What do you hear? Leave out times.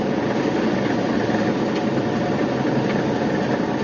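A Van's RV-7A single-engine propeller plane's piston engine running at idle, heard from inside the cockpit, a steady drone as the plane rolls out along the runway after landing.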